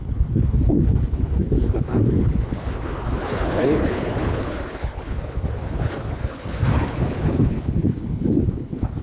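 Wind buffeting the phone's microphone in irregular gusts, a low rumbling rush.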